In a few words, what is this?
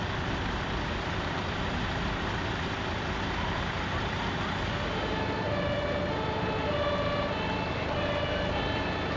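siren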